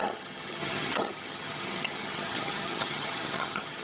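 Leather round knife cutting through leather onto a cutting board: two sharp clicks about a second apart, then a few faint ticks.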